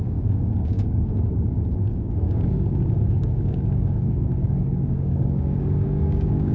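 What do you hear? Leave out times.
Car engine and tyre noise on the open road, a steady loud rumble.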